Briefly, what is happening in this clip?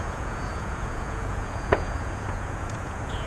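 Gusty wind buffeting the microphone, a low rumble that swells and eases.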